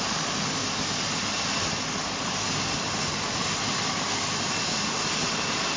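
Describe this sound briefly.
BK 117 rescue helicopter running on the ground after landing: a steady roar from its twin turbine engines and turning main rotor, with a thin high turbine whine over it.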